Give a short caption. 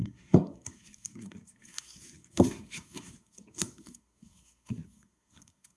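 Hands handling a stainless steel Ridge wallet with its elastic cash strap: folded paper bills rustle and crinkle as they are worked under the strap, with sharp clicks and knocks from the metal wallet.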